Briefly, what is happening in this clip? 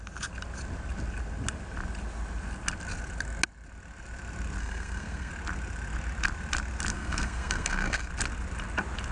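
Wind rumbling on the microphone while riding a bicycle along a road, with passing car traffic.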